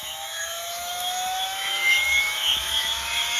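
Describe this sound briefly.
Home-built pulse motor generator spinning up, its whine rising slowly and steadily in pitch as the rotor gathers speed toward full speed.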